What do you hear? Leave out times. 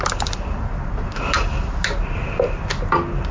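Ratchet wrench and socket being worked on a timing belt pulley bolt of a 2JZ-GTE engine: scattered, irregular sharp clicks and taps of the metal tools.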